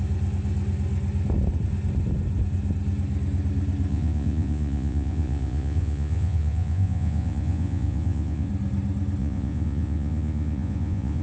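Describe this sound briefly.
A 454 big-block V8 in a 1972 El Camino SS idling steadily.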